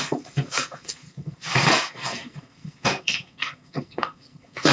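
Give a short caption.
A hockey card box being handled and opened: irregular scrapes, rustles and knocks as the metal tin is slid out of its cardboard box and set down on a glass counter.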